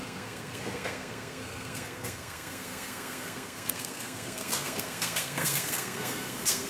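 Steady mechanical hum and rush of air inside a jet bridge beside a parked airliner, with several sharp clicks and knocks in the second half.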